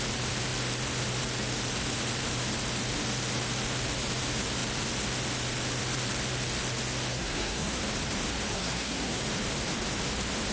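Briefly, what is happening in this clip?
The jet engine of the Flash Fire jet truck running close to the microphone: a loud, steady rushing noise over a low hum.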